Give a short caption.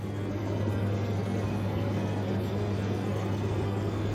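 Supermarine Spitfire's piston aero engine running steadily in flight.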